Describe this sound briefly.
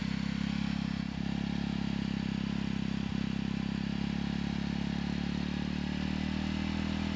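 Jawa Classic BS6 motorcycle's single-cylinder engine idling through its exhaust.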